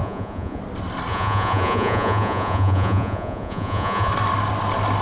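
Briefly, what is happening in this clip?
Wood lathe running with a steady motor hum while a gouge cuts the spinning wooden vase blank.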